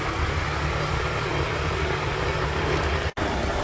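Small rented motorbike's engine running steadily while riding, over a steady rush of wind and road noise; the sound drops out for an instant about three seconds in.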